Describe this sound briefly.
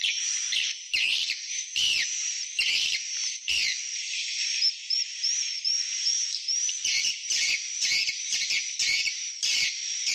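Swiftlet lure call: edible-nest swiftlets twittering in high chirps, the call played to draw swiftlets into a nest house.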